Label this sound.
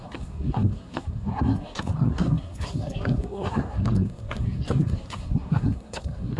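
footsteps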